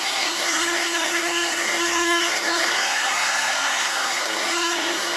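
Handheld hair dryer running steadily, blowing hot air at a fridge compressor: an even rush of air over a steady motor hum.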